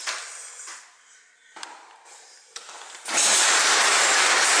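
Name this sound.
garage door opener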